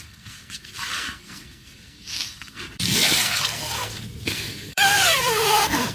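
A bird giving two loud, drawn-out cries about three and five seconds in, each wavering in pitch, the second sliding steadily downward.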